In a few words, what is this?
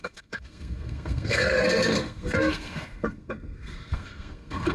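ratchet wrench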